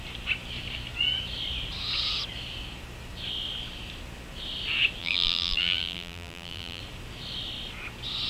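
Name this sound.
owl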